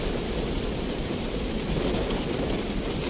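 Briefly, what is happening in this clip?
Heavy rain drumming on the roof and windshield of a Daihatsu Terios, heard from inside the cabin over the low rumble of the moving car.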